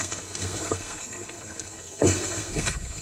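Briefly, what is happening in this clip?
Wet leaf mash soaked in cow urine and buttermilk, worked in a plastic drum, with faint crackling and trickling.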